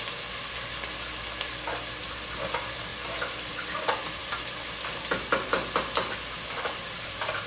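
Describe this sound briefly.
Chopped onion and garlic sizzling steadily in hot vegetable oil in a pot as they sauté.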